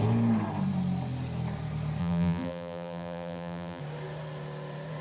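Ferrari 458 Italia's V8 firing up with a loud flare, its revs rising and falling, then running at a fast idle. About two and a half seconds in it drops to a steady, lower idle.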